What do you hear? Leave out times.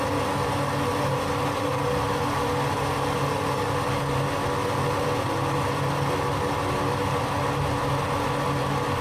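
Butterfly Rapid Plus induction cooktop running while it heats a steel mug: a steady hum from its cooling fan and coil.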